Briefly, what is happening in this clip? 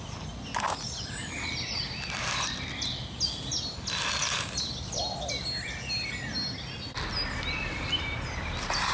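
Outdoor ambience of small songbirds singing and calling: quick runs of repeated high notes and scattered chirps over a low steady rumble, with about five louder short sounds spread through it.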